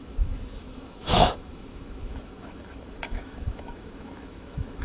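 A short, sharp breath close to the microphone about a second in, among faint scattered clicks and low bumps.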